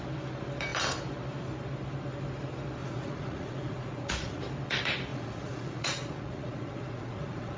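A knife and pieces of swordfish loin being handled on a plastic cutting board, giving a few sharp knocks and clinks: one about half a second in, a quick pair about four and a half seconds in and another just after. A steady low hum runs underneath.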